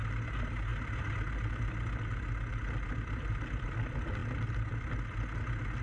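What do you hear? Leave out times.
The engine of a Pou-du-Ciel (Flying Flea) ultralight running steadily while the plane rolls across grass, heard close up from a camera mounted on the fuselage, with a deep rumble under it.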